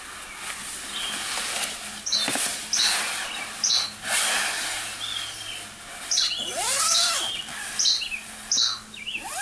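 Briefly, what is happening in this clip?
Wild birds calling.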